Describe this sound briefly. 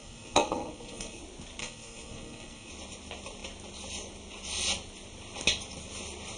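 Steady hiss of room tone with scattered light clicks and rustles, about seven in all, as hands work with pine splints at a workbench.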